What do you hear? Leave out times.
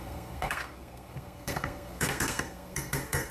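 A metal spoon stirring thick ketchup sauce in a small bowl: faint scrapes.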